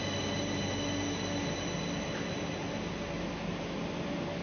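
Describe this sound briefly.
Madrid Metro Series 6000 electric train running into the station and drawing up at the platform, a steady high electric whine over its rumble.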